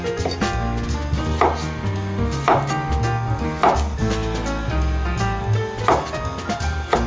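Kitchen knife cutting apricots into wedges on a wooden cutting board: a sharp knock each time the blade meets the board, about five clear ones at uneven intervals of a second or two.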